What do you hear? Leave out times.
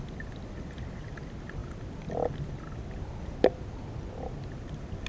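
Muffled underwater sound of water moving and bubbling around a camera held just below the surface while snorkeling. Faint.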